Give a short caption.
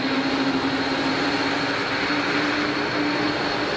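Jet airliner engines running at idle on the apron: a steady rushing hum with a thin high whine.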